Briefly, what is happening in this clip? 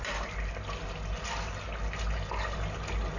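Metal spoon stirring pieces of mutton through thick, wet gravy in a steel pressure cooker.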